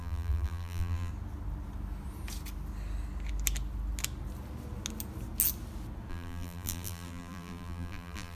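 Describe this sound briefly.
Scattered light metallic clicks and taps of hand tools: a tool picked up from the bench and screws being driven into a scooter's gearbox cover. A steady low hum runs underneath.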